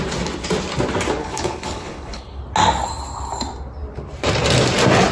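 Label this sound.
cereal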